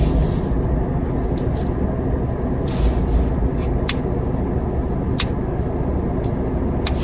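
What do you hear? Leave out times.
Low steady rumble of a car idling, heard from inside the cabin.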